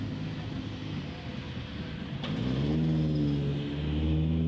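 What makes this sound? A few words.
car engine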